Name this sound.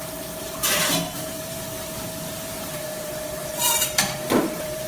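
filleting machine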